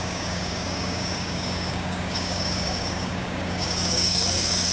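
Freight train rolling past with a steady rumble, its wheels squealing on the rails in high-pitched spells that are loudest near the end.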